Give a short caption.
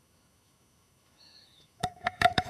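Handling noise from an action camera being moved and turned around: a quick run of about six sharp knocks and clicks.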